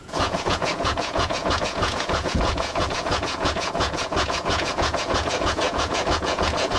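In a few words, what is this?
hand saw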